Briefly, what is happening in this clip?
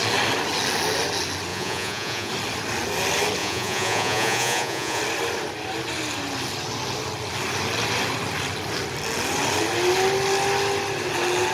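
Many demolition-derby car engines running and revving together in a continuous din, their pitches rising and falling as the cars push and ram one another.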